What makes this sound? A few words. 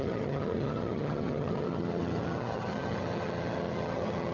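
leaf blower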